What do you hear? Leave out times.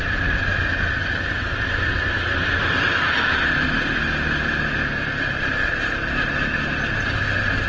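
Rental quad bike's engine running steadily while riding, heard from the handlebars.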